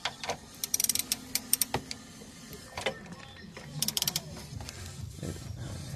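Metallic clicking from a ratchet and socket in three short runs as the socket is fitted and worked on a steering tie-rod end nut.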